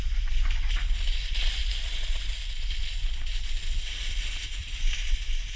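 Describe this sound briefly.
Snowboard sliding over packed snow while being towed up a drag lift: a steady scraping hiss over a low rumble, with occasional short clicks and knocks.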